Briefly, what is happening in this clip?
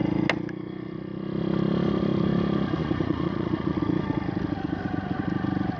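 Pit bike engine running on a dirt trail, its pitch rising and falling as the throttle is opened and closed.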